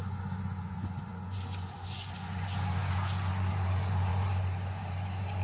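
Wind buffeting the microphone, a steady low rumble, with several short hissing, scraping rustles between about one and a half and three and a half seconds in.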